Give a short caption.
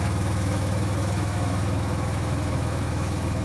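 Engine of a Cormidi C85 tracked dumper with self-loading concrete mixer running at a steady speed, a low even drone that doesn't change.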